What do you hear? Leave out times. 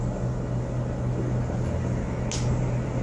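Room tone: a steady low hum.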